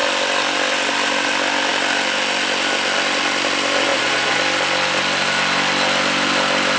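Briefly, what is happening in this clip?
Electric jigsaw fitted with a Wolfcraft clean-cut HCS wood blade, running steadily under load as it saws a straight line through 18 mm laminated particleboard.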